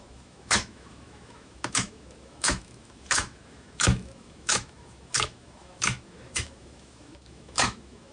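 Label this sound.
slime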